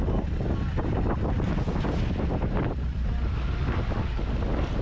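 Wind buffeting the microphone on a wooden passenger boat under way, with the rush and splash of choppy water along the hull over a steady low rumble from the boat's running.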